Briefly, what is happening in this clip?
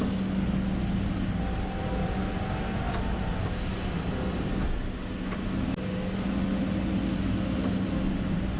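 Hidromek 220 LC hydraulic excavator working under load while digging and loading a truck, heard from inside the cab: a steady engine drone with a higher whine that comes and goes.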